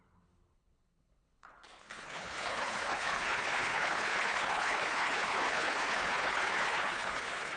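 The last chord of a baroque ensemble with trumpet, oboe, recorder and strings dies away in the hall's reverberation, then about one and a half seconds in applause breaks out, builds quickly and holds steady, easing slightly near the end.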